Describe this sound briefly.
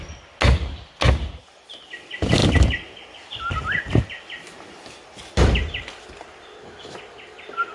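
A large kitchen knife chopping on a thick round wooden chopping block.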